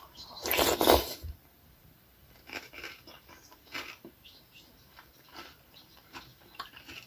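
A person eating borscht off a spoon: a short noisy mouth sound about half a second in as the spoonful is taken, then faint, scattered wet clicks of chewing meat with the mouth closed.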